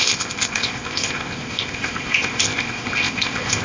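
Bread pakora deep-frying in hot mustard oil in a kadai: a steady sizzle with scattered pops and crackles.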